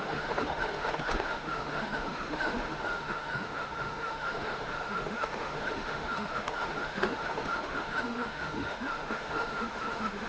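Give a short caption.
Mountain bike running fast over a dirt trail: a steady, wavering high whine from the drivetrain over rough tyre and frame rattle.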